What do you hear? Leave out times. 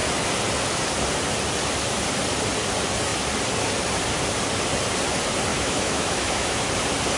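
Small jungle waterfall pouring over rocks into a shallow pool: a steady rush of water.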